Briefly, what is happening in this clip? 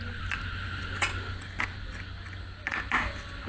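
Close-miked biting and chewing of a hard, chalky white bar: scattered sharp crunches and snaps.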